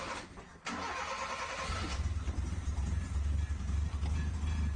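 Toyota Starlet KP61's carbureted four-cylinder engine being started, heard from inside the cabin: the starter cranks briefly, stops, cranks again, and the engine catches about one and a half seconds in and settles into a steady low idle. This is its start-up after a fresh oil change and new filter.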